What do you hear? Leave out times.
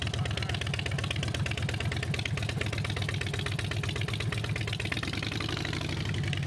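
2007 Harley-Davidson Dyna Street Bob's V-twin through Vance & Hines Short Shots exhaust, a loud steady rumble at low speed and at idle. Its pitch rises and falls several times as the throttle is opened and closed.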